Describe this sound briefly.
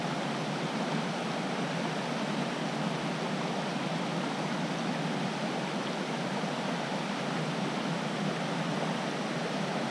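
Steady rushing of a small creek's flowing water.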